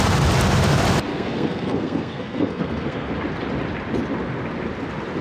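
Rain falling steadily, loud at first, then cutting down suddenly about a second in to a softer, even hiss.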